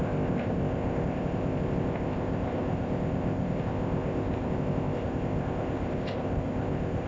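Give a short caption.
Cabin noise inside a KAMAZ-6282 electric bus driving at speed.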